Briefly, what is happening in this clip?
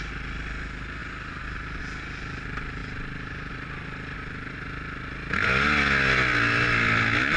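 Motocross bike engine idling steadily.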